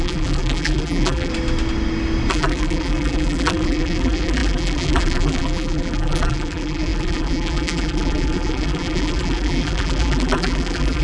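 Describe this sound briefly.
IMC Hess Lightram 19 DC trolleybus driving, heard from the driver's cab: a continuous low rumble with a steady hum.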